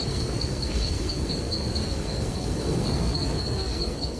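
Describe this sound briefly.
Dogs moving and sniffing close to a trail camera: a steady low rustling, snuffling noise. Over it runs a continuous, high, rapidly pulsing trill like an insect's, with a few faint short chirps.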